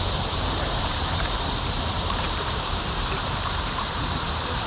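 Steady river ambience picked up by a kayak's bow-mounted camera: wind rumble on the microphone over a hiss of moving water, with a few faint ticks.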